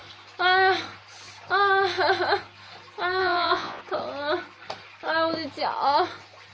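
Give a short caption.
A young woman's pained moaning and whimpering.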